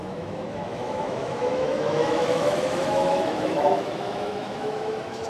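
Electric trolleybus passing, its motor whine swelling to a peak through the middle, rising a little in pitch, then easing off, over street traffic noise.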